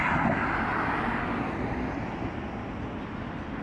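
A passing vehicle's tyre and engine noise, loud at first and fading steadily as it moves away.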